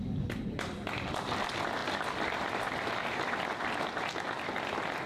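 Audience applause: a couple of scattered claps, then the hall breaks into full, steady clapping about half a second in.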